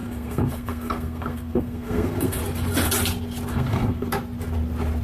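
Handling noise from restringing a 1926 Martin T-18 tiple: scattered faint clicks and short rustles as new strings are worked through the slotted-headstock tuners, over a steady low hum.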